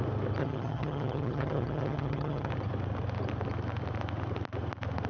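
Motorcycle engine running steadily as the bike is ridden in heavy rain, with wind noise and scattered sharp ticks over it.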